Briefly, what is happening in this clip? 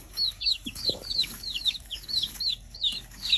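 Several baby chicks peeping without a break.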